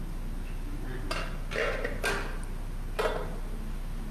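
Collection plates clinking and knocking as they are handed over and stacked: four short, sharp clinks a second or so apart.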